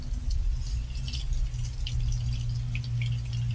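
Water splashing and dripping in quick, irregular spatters as grapes are rinsed under running water, over a steady low hum.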